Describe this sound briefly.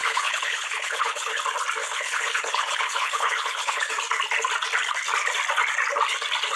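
A spray bottle being sprayed very rapidly close to the microphone.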